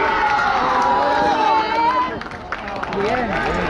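Sideline spectators at a children's football match shouting during an attack, one voice holding a long yell for about two seconds before breaking off, with other voices and a few short knocks after it.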